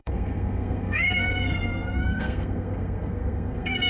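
A domestic cat meowing once, a single long high-pitched meow starting about half a second in and lasting over a second.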